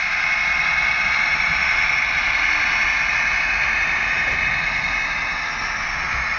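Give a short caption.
OO gauge model train running along the track as it pulls out of the station.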